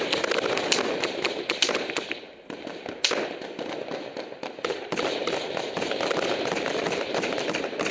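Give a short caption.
Heavy small-arms gunfire in a firefight: many rapid shots overlapping into a constant crackle.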